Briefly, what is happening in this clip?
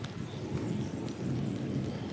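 Footsteps of a person walking on a concrete path, an irregular run of soft steps.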